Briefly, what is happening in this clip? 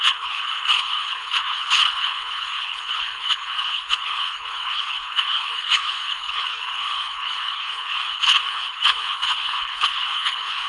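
Florida swamp ambience: a dense, steady chorus of frogs.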